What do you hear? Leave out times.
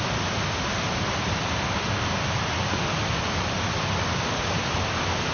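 Steady rush of a rocky mountain stream, white water tumbling over boulders.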